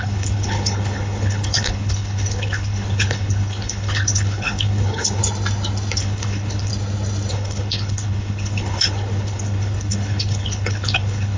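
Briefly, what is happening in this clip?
Cat eating dry kibble from a glass bowl: sparse, faint crunches and clicks, a few at a time, over a low steady hum.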